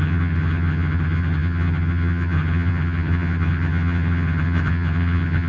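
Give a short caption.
Arctic Cat snowmobile engine running steadily at cruising speed, heard from on board while riding along a snowy trail.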